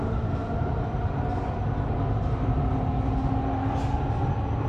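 Kawasaki Heavy Industries C151 train's GTO-VVVF traction inverter and motors whining in several tones that slowly rise in pitch as the train gathers speed, over a steady rumble of wheels on the rails, heard inside the carriage. A brief click about four seconds in.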